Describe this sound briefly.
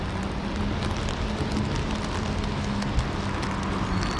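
Rain falling steadily on wet paving.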